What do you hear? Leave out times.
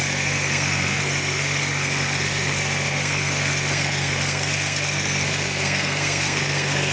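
Mahindra 415 DI tractor's four-cylinder diesel engine running steadily while driving a Gyrovator rotary tiller through grassy soil.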